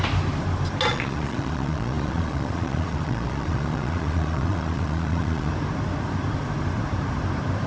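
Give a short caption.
A steady low mechanical hum.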